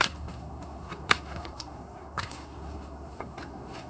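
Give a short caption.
A deck of cards being hand-shuffled: soft rubbing of cards with irregular sharp clicks as cards strike each other. A steady low hum runs underneath.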